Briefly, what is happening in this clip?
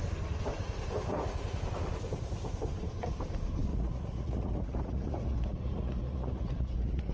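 Motorcycle riding, its engine running under a steady low rumble of wind on the microphone, with a few sharp knocks and rattles.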